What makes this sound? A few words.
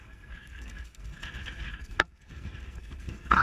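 wind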